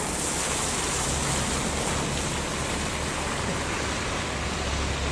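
BMW Z4 roadster rolling slowly on a rain-soaked road: a steady hiss of tyres on wet tarmac, with a low, quiet engine hum underneath.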